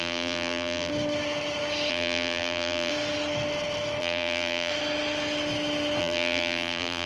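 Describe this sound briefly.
Ship's deck winch running under its electric motor: a steady machine hum.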